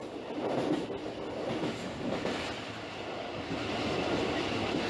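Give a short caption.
Pak Business Express passenger train running at high speed, heard from its rear: steady rumble and clickety-clack of wheels on rail.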